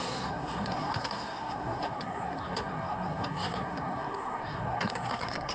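Small sharp clicks and rattles of a hand picking through the compartments of a plastic tackle box for small terminal-tackle parts, scattered at first and coming thick and fast for the last second and a half, over a steady background hiss.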